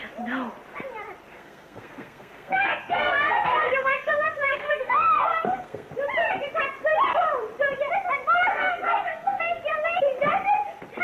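Women's high-pitched cries and shrieks with no clear words, starting about two and a half seconds in and going on in quick bursts as they scuffle. The sound comes from a worn early-1930s film soundtrack.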